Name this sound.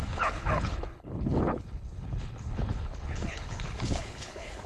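wind noise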